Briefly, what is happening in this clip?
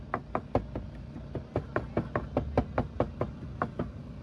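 Meat cleaver chopping braised pork on a plastic cutting board.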